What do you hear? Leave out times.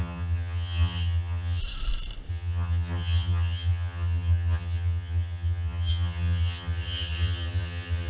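Spinning fishing reel being cranked in short spurts, a high whir each time the handle turns while a fish is reeled in, over a low rumble of wind and handling on the rod-mounted camera.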